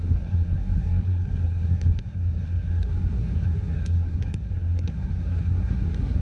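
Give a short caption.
Airboat engine and propeller running steadily while the boat is under way.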